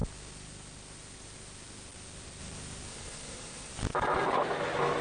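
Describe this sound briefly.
Steady hiss of videotape playback noise.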